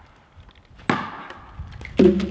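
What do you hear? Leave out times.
Axe chopping into a standing tree trunk.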